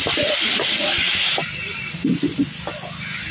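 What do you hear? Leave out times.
Mutton pieces sizzling in a hot metal kadai while a flat metal spatula stirs and scrapes them, with frequent clicks and scrapes of metal on metal.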